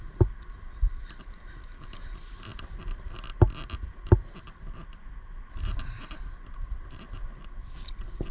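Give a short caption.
Small water lapping and slapping against an inflatable paddleboard.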